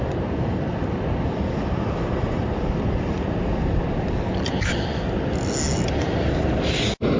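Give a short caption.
A steady low rushing of wind and moving water, with a few light clicks, cuts off abruptly. A louder steady rush of water pouring over a concrete culvert takes its place.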